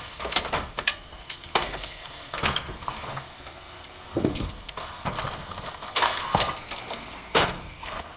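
Aluminium ladder being climbed: irregular knocks and clanks of feet and hands on the metal rungs, with small rattles in between.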